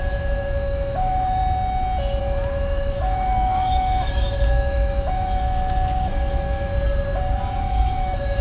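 A two-tone siren alternating steadily between a high and a low note, each held about a second, over a low background rumble.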